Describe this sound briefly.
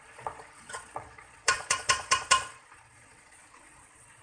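A spoon stirring elbow macaroni and vegetables in a metal pot, with light knocks against the pot.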